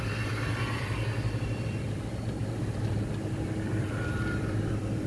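Steady engine and road drone heard from inside a moving car's cabin, with a strong low hum.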